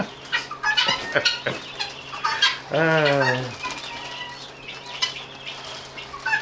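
Alpacas feeding at plastic troughs: scattered short clicks and knocks of muzzles and feed, with one short wavering animal call just under three seconds in.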